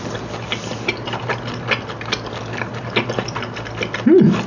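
Close-miked chewing of raw yellowtail sashimi: soft, wet mouth clicks at an irregular pace, several a second. Near the end comes a brief hummed 'mm'.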